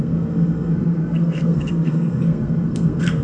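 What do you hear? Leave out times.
Small scattered clicks and ticks of a cinewhoop FPV drone's frame and prop guards being handled and worked on by hand, over a steady low room hum.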